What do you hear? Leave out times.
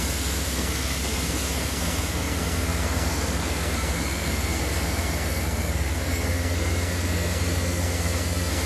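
Western Star hydrovac truck's Weichai diesel engine and vacuum system running steadily at working speed: a loud, deep drone under a wide, even hiss.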